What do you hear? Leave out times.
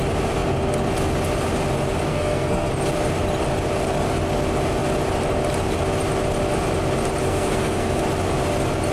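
Inside a 2016 Gillig CNG bus cruising at highway speed: its Cummins Westport natural-gas engine and Allison transmission drone steadily under road and tyre noise, with a constant hum held at one pitch.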